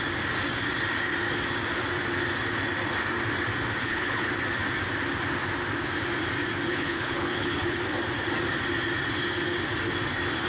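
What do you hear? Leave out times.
Steam locomotive moving slowly through a station yard: a steady hiss of steam.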